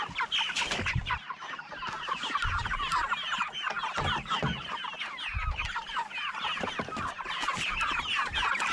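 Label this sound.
chicken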